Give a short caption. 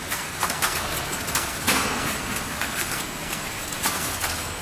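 Irregular thuds and slaps of two fighters sparring and grappling on floor mats, over a steady hiss.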